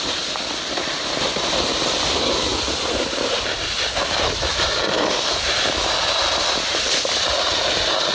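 Snowboard sliding and scraping over snow, a steady rough noise with scattered crackles, mixed with wind and handling noise on the pole-mounted phone's microphone.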